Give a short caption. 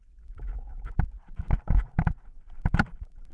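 Underwater noise from a spearfisher swimming along a river bottom, heard through a waterproof camera.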